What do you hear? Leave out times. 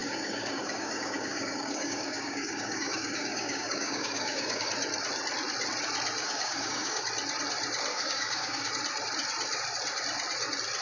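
Tractor-powered rice mill running steadily under load, a continuous rattling mechanical din from its belts, pulleys and hulling and polishing machinery.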